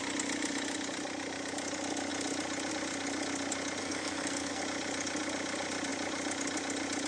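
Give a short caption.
Land Rover Freelander 2.0 Td4 (204D3) four-cylinder turbodiesel idling steadily with its oil filler cap removed.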